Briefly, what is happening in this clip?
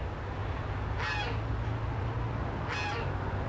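Chinese geese honking a territorial warning.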